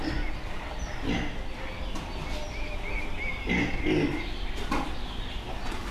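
Ducks quacking in short, harsh, separate calls, with thin high chirping calls near the middle.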